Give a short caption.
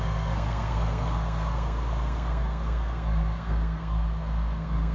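A train's low, steady machine hum at the station.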